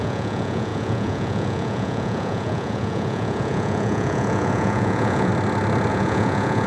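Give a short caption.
A fire engine idling steadily.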